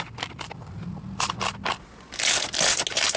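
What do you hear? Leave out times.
Hands kneading and squishing slime, making a string of sharp clicks and crackling pops.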